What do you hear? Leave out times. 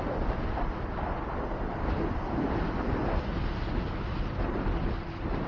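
Heavy wind buffeting on the microphone while travelling along a highway, over rumbling vehicle and road noise.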